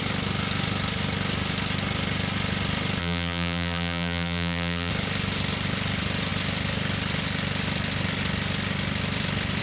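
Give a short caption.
Word Rock Drills EX 120 excavator-mounted hydraulic rock drill hammering rapidly and steadily as it drills into rock, over the running excavator engine.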